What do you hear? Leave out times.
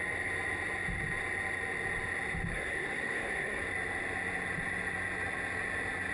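Boat motor heard through the water: a steady whine over a low hum, growing louder and sinking slightly in pitch.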